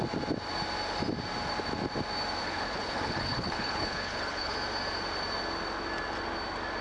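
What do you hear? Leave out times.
Train passing close by: loud, steady rail noise with a thin high-pitched whine held over it.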